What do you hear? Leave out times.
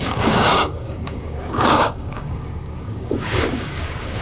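Soft rustling and shuffling noises in a quiet room.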